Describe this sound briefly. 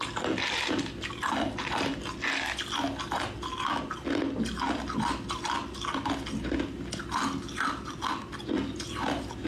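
Hard clear ice cubes crunched between the teeth close to the microphone.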